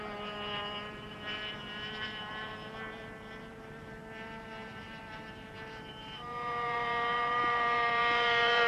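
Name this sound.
engine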